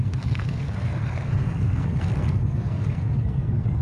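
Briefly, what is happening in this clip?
Steady wind rumble on the microphone over sea water washing around a small outrigger boat, with scattered light knocks and taps.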